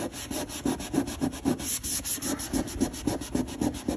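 Paper towel scrubbed hard back and forth over waterproof vinyl plank flooring, in quick rubbing strokes several times a second, working a rust stain off the floor.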